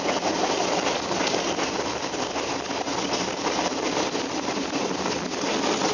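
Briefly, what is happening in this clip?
Alaska Railroad passenger train running along the track: a steady rushing noise of wheels on the rails, with many small irregular clicks throughout.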